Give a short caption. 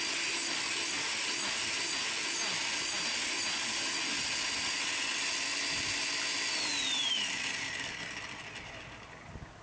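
Flywing FW450 RC helicopter's electric main motor and rotor head spinning on the bench under a home-built ESC, a steady high whine.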